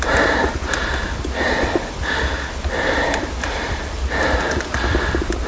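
A cyclist breathing hard and fast under heavy effort, with about two rhythmic breaths a second, over a low steady rumble.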